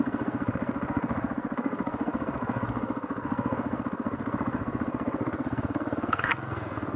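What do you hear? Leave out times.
Enduro dirt bike engine running at low, steady revs as the bike rolls down a steep forest slope.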